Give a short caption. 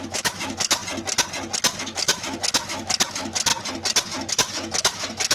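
Old stationary Ruston-type diesel engine running at a steady slow speed. Each firing stroke gives a sharp, evenly spaced beat over its mechanical clatter.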